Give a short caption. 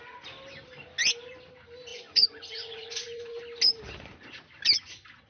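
Fischer's and masked lovebirds chirping.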